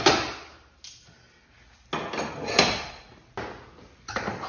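Garage door rollers being popped into the steel hinges along the door's edge: a string of sharp metallic clacks, about one a second.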